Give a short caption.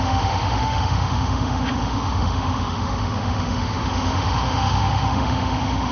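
Mudcat horizontal dredge's engine running steadily under load.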